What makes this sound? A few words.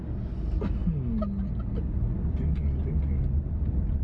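car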